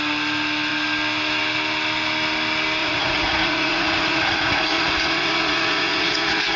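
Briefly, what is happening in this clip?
Motorboat engine under way towing an inflatable ring.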